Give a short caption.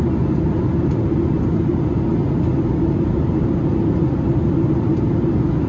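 Steady jet engine and airflow noise heard inside the cabin of a Boeing 737-8 MAX in flight, a deep, even rumble with a faint steady hum over it.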